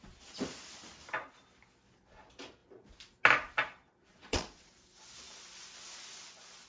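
A few short knocks and clatters of kitchen things being handled, such as cupboard doors and utensils. The loudest come about three seconds in and again a second later.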